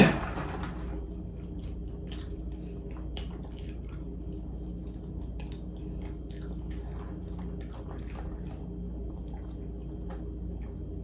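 Close-up eating and drinking mouth sounds: scattered small clicks and smacks of chewing and sipping through a straw, over a low steady hum. A brief loud burst comes right at the start.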